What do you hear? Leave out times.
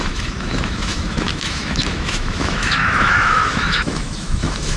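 Footsteps of a person walking on stone and gravel paving, a series of short steps over outdoor background noise.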